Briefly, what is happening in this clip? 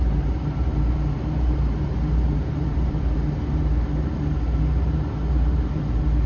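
The engines of a small homebuilt twin-engine light aircraft, droning steadily in flight, heard from inside the cockpit.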